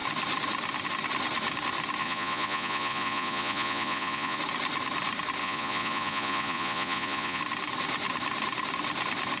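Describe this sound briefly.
A drain-cleaning machine runs steadily with an even motor hum and a constant whine. It is clearing a grease clog from a sink drain line.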